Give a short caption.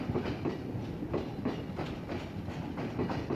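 Ekota Express passenger coaches rolling past close by: a steady rumble of steel wheels on rail with frequent, irregular clacks.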